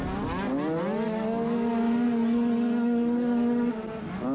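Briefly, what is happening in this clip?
49cc two-stroke dirt bike engine racing at high revs, holding a steady high pitch, with the revs dropping and climbing back up again several times through the gears.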